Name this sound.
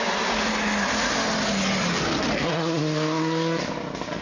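race car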